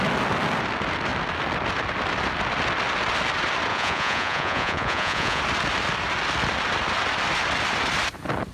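Strong wind buffeting the microphone outdoors by open water, a loud, steady rushing noise that briefly drops away near the end.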